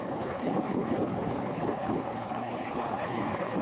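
Sandstorm wind blowing hard against the microphone: a loud, continuous rush of low noise that flickers unevenly from moment to moment.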